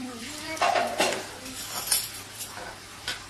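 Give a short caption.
Metal spoon scraping through firm chocolate ice cream and knocking against the sides of a paper pint tub, in a few short bouts over a steady low hum.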